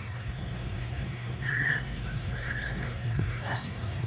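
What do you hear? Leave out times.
Insects calling on the forest floor.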